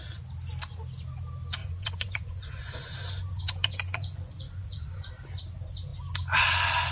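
Eating roasted snails: short slurps and sucks as the meat is drawn out, with sharp clicks of shells and the picking stick, the loudest slurp near the end. A bird chirps a quick run of short falling notes in the middle, over a steady low hum.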